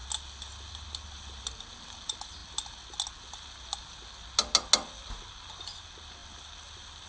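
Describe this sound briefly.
Wood fire crackling under a frying pan: scattered sharp pops.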